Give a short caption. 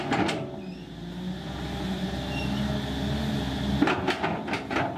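Tracked excavator's diesel engine running steadily under load while its bucket pushes through trees, with repeated sharp cracks and snaps of breaking branches and wood.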